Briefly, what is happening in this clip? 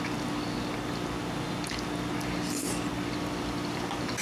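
Eating sounds: faint chewing with a few soft clicks and scrapes of a plastic fork against a foam takeout container.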